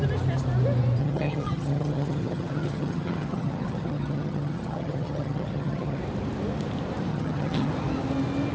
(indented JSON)
{
  "title": "Neukölln, Berlin, Deutschland - Berlin. Hermannplatz",
  "date": "2012-04-27 18:30:00",
  "description": "Standort: Nördliches Ende des Hermannplatzes (Sonnenallee). Blick Richtung Nordwest.\nKurzbeschreibung: Passantengespräche, dichter Verkehr, Musik aus Autoradios, Trillerpfeife eines politischen Aktivisten auf dem Fahrrad.\nField Recording für die Publikation von Gerhard Paul, Ralph Schock (Hg.) (2013): Sound des Jahrhunderts. Geräusche, Töne, Stimmen - 1889 bis heute (Buch, DVD). Bonn: Bundeszentrale für politische Bildung. ISBN: 978-3-8389-7096-7",
  "latitude": "52.49",
  "longitude": "13.43",
  "timezone": "Europe/Berlin"
}